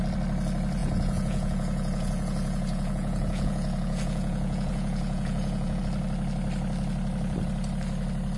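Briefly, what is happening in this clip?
A John Deere tractor's diesel engine runs steadily while driving a tractor-mounted boom sprayer.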